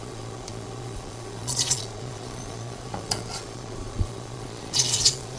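Spoonfuls of water poured from a tablespoon into a saucepan of blueberries: a short trickle and drip about two seconds in and again near the end, with small clinks of the metal spoon. A steady low hum runs underneath.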